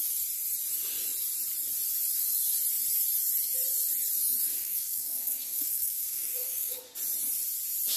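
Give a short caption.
Steady hiss of a hand-held spray wand spraying down a four-wheeler's plastics.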